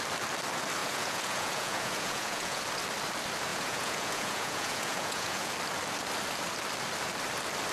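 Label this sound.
rain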